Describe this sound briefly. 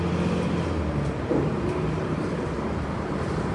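Inside a city transit bus.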